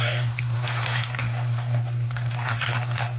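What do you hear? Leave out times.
Kitchen sounds at a pot of simmering beef-shank broth: a steady low hum under scattered small clicks and patter.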